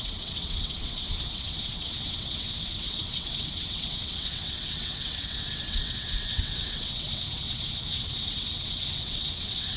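Steady high-pitched chorus of night insects, an even drone with no pauses. Two faint drawn-out tones sound over it, one about halfway through and one near the end, with a few soft low thumps.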